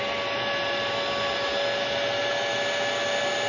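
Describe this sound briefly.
DeWalt router serving as the spindle of a 3040 hobby CNC machine, running at high speed with a steady high whine as its bit cuts circles in thin lauan plywood.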